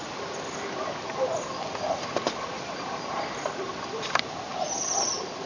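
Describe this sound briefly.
A flock of Bohemian waxwings calling.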